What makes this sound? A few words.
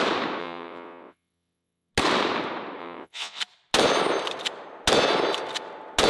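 shotgun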